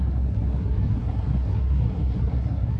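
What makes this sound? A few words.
car engine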